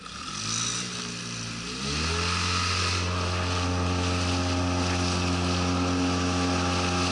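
Suzuki DF20A two-cylinder four-stroke outboard with a water-jet unit throttling up. Its note climbs for about two seconds, then holds steady at high revs as the boat gets under way.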